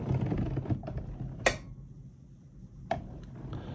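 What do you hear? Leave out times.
Handling noise: scattered light clicks and rustling.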